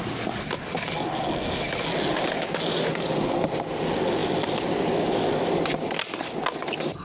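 Skateboard wheels rolling on concrete, growing louder as the board approaches, with a few scattered clacks. About six seconds in comes the sharp pop of the tail for a 360 kickflip, then more clacks as the board comes down. The rolling cuts off abruptly near the end.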